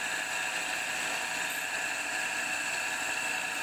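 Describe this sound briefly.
Electric grinder running steadily, its wheel grinding the edge of a circular steel carton-cutter blade: a continuous high whine over a grinding hiss.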